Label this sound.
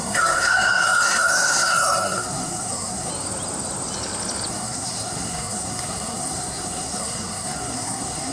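rooster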